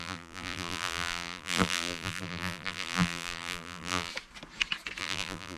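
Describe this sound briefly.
Hands working a wire under car interior trim and carpet.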